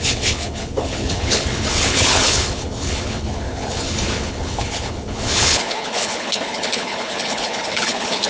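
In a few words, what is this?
paper towel rubbing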